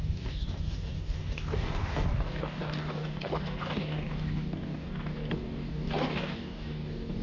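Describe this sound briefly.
Water sloshing against a fishing kayak and wind on the microphone, with a steady low hum underneath.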